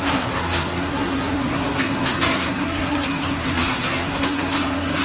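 Fire engine pump running steadily, a constant drone with one held hum, under the hiss of high-pressure hose streams spraying water.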